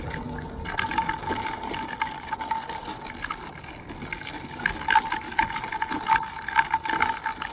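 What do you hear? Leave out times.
GoGo ultralight mobility scooter riding over rough asphalt: a steady electric-motor whine under constant dense rattling and clicking as its solid, non-pneumatic tyres jolt over the surface.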